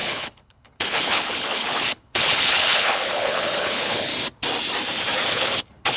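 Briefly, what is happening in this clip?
Compressed-air blow gun blasting air to blow dust out of a car's engine bay: a loud hiss.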